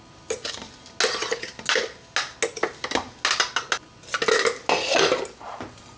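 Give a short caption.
Irregular knocks, clinks and scrapes as a plastic food processor bowl and its blade are tapped and scraped against a glass mixing bowl, tipping out crushed Oreo crumbs.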